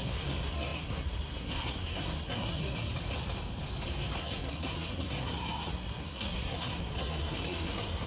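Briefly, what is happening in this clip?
A train rolling past close by: a steady low rumble with rapid, continuous clatter of wheels over the track, holding the same level throughout.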